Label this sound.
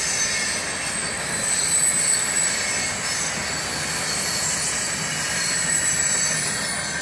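train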